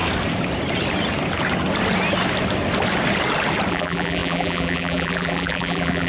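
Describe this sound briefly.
Steady outdoor background noise.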